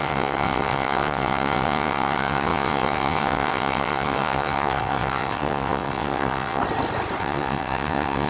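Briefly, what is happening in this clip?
Motorcycle engine running steadily while riding along a road.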